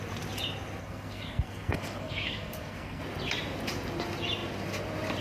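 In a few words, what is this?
towel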